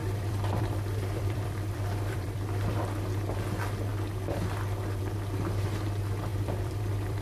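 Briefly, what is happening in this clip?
Beef simmering in its juices in a frying pan, a steady bubbling sizzle, with scattered soft clicks as a wooden spoon stirs pasta salad in a bowl, over a steady low hum.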